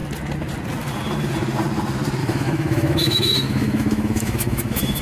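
An engine running with a steady low hum that grows a little louder around the middle, with a few light clicks in the second half.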